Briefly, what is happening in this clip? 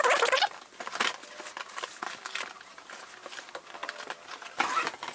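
Soft rustling and scraping of a cardboard box being handled and its lid opened.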